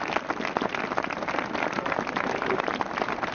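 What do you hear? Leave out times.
Crowd applauding steadily.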